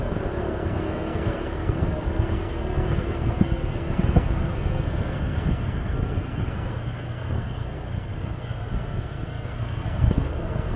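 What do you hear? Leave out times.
City street traffic heard from a moving vehicle: a low rumble of engines and tyres, with wind buffeting the microphone.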